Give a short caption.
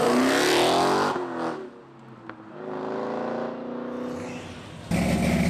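Cars leaving one after another with engines revving and accelerating hard, each run rising in pitch as it pulls away, the sound changing abruptly several times between cars. It opens with a Dodge Challenger accelerating out onto the road.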